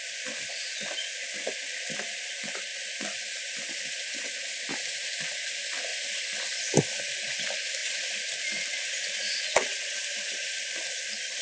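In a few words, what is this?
rain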